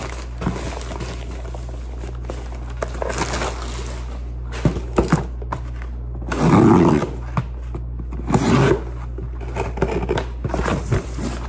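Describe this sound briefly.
Cardboard shipping box being handled and opened by hand.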